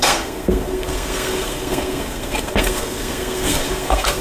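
Black metal loaf pan handled on a wooden cutting board: a brushing sound, then a sharp knock about half a second in as it is set down, another knock near three seconds, and light taps and rubbing near the end as dough is put into the pan.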